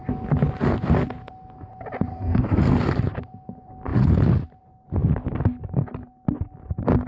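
Exhaust of a 2003 Chevy Tahoe Z71's 5.3-litre V8 through a Flowmaster Super 44 muffler, heard at the tailpipe as the engine is revved in about five short blips, each rising and dropping back within a second or so.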